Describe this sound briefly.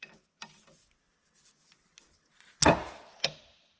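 Metal parts of a Bendix Tu-Flo 500 air compressor being handled during disassembly: a run of light clicks and taps.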